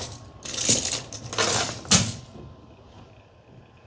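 Four short bursts of rattling, clattering handling noise in the first two and a half seconds, then only faint room tone.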